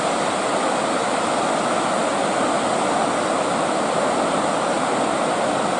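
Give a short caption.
River water pouring over a low weir.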